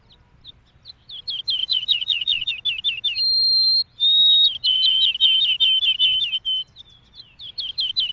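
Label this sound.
songbird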